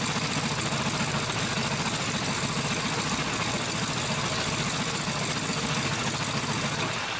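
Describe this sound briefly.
Jacobs R-755-9 seven-cylinder radial aircraft engine running steadily on its first start, turning a wooden test club propeller.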